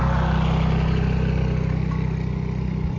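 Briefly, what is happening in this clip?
Car engine running close by with a steady low hum.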